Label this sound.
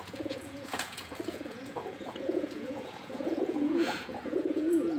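pigeon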